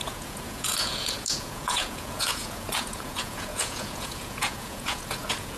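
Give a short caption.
Close-miked eating of raw green vegetables dipped in chili sambal: crisp bites and chewing with wet mouth clicks.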